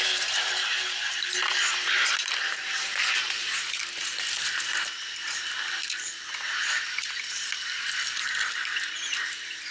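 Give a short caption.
Irregular light clicking and rattling of small hard objects.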